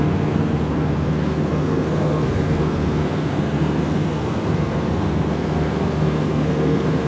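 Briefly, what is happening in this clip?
Steady industrial background hum and rushing noise, with a low droning tone throughout and a fainter higher tone that comes and goes.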